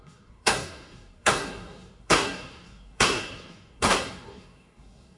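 Hammer striking a pickle fork wedged between the steering knuckle and the lower ball joint: five sharp metal blows a little under a second apart, each ringing out. The blows drive the fork in to separate the ball joint stud from the knuckle.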